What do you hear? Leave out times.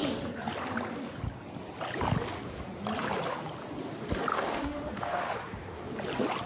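Wading through floodwater on a street, the water sloshing and splashing with each step in an uneven rhythm.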